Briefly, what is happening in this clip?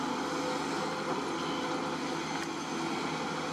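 Sunward SWE210 hydraulic excavator's diesel engine running steadily under digging load, its pitch rising and falling a few times as the hydraulics work. A few short sharp knocks as the bucket works rocky soil.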